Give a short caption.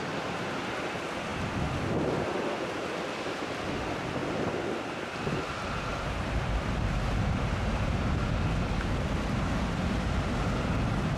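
Wind buffeting the microphone over the low rumble and water wash of a passing E-Flexer class ro-pax ferry.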